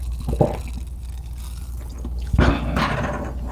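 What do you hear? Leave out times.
Cola poured from a plastic Pepsi bottle into a glass.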